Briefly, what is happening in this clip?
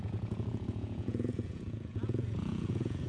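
Dirt bike engines idling steadily at a standstill.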